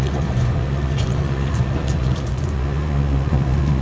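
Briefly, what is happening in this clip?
Steady low rumble of a Seibu Laview (001 series) electric limited express, heard inside the passenger cabin while running at about 40 km/h.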